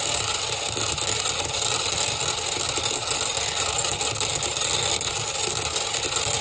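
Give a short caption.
Magnetic stirrer running under a glass cylinder of water, a steady mechanical whir as it spins the vortex.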